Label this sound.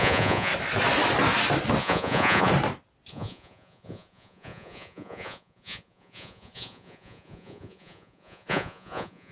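fender cover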